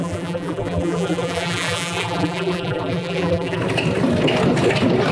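Small engine of a homemade ATV with steel-drum wheels running steadily under load, the drums churning through deep snow.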